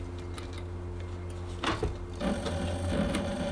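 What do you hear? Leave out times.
Cobra Class 3 leather sewing machine stitching through thick vegetable-tanned leather, the needle and hook clattering at a fast steady pace.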